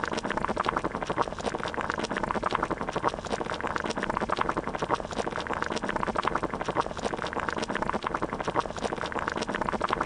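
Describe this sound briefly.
Water bubbling at a steady rolling boil, an even, unchanging bubbling with no rhythm or pauses.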